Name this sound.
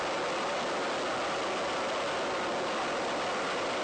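rocket venting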